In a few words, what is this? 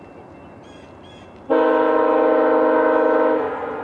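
train horn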